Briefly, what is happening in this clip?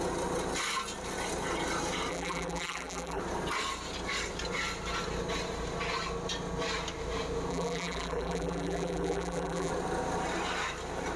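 Motorized grass chopper running at an easy, moderate throttle while its blades cut up hard sugarcane stalks: a steady engine drone under a rapid, irregular series of cracks and knocks.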